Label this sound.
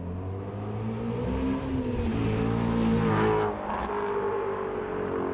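car engine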